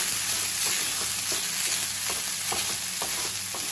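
Leftover rice sizzling in hot oil in a nonstick frying pan as a wooden spatula stirs it, with a steady hiss and frequent short scrapes and taps of the spatula against the pan.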